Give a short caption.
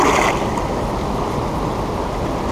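A hooked fish splashing at the surface of the water as it is played on the line: a string of short, irregular splashes.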